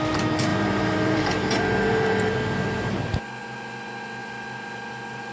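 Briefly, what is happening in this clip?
Tronxy P802MA 3D printer's stepper motors whining in steady, shifting tones as the print head moves into position to begin a test print.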